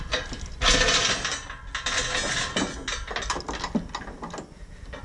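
Steel tie-down chain rattling and clinking on a flatbed trailer's wooden deck, with its grab hook knocking as it is handled. A run of sharp clinks and knocks, busiest about half a second in.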